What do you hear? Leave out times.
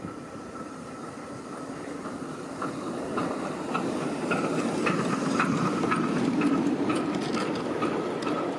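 Miniature railway train running on the track, growing louder as it comes toward the camera.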